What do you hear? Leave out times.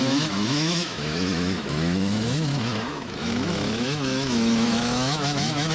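Small youth dirt bike engines revving over and over.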